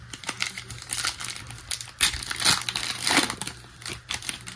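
Plastic foil wrapper of a trading-card pack crinkling and tearing as it is opened by hand, in irregular crackles that are loudest through the middle.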